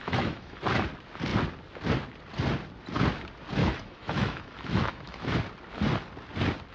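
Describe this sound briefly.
A column of soldiers marching in step.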